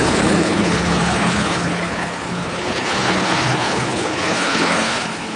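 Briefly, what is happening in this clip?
Road traffic passing.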